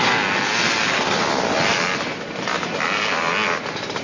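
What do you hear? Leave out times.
Dirt bike engines revving hard as the bikes climb a steep dirt hill, the pitch rising and falling with the throttle.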